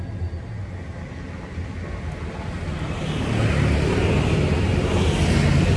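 Low, steady hum of a motor vehicle's engine, with a rushing noise that grows louder about halfway through.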